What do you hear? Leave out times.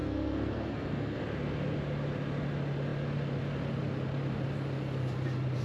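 Motorcycle engine running under way, its pitch rising and falling as the rider accelerates and eases off, over steady wind and road noise.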